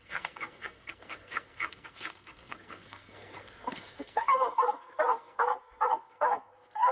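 Black and Tan coonhound barking at a tree, treed on a raccoon: quieter yips and rustling at first, then from about halfway through loud, rapid barks about two to three a second.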